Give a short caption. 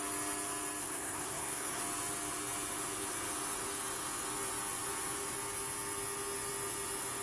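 Ultrasonic cleaning tank running: a steady high hiss with several steady humming tones underneath, the noise of ultrasound cavitating the water.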